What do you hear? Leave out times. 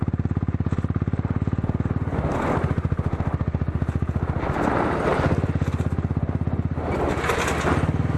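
Motorcycle engine running steadily while riding over a rutted dirt track, with several short bursts of rushing, scraping noise from the wind and the rough ground.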